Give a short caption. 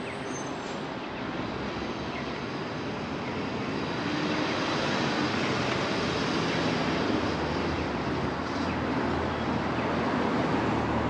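Steady road traffic noise.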